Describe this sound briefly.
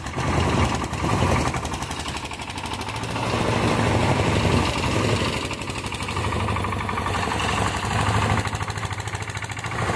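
Homemade mini tractor's small engine running under load with a rapid, hard chugging, its loudness dipping and swelling repeatedly as it works through the grass.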